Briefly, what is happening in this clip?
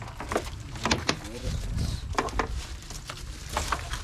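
Irregular knocks and clatters of crab traps and crabs being handled on a small boat, over a steady deep rumble.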